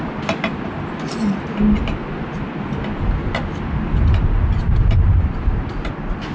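Scattered light metallic clicks and taps of a steel straight edge and feeler gauge being handled against a 5.9 Cummins cast-iron cylinder head, while its deck is checked for flatness. A dull low rumble of handling sits around the middle.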